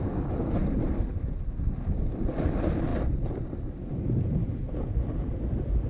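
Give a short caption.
Wind rushing and buffeting on the microphone as a snowboard slides fast over snow, with swells of hiss from the board's edge scraping the snow in turns.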